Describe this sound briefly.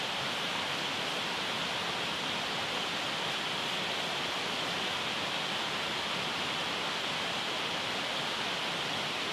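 Steady rushing of a stream, an even, unbroken noise of running water.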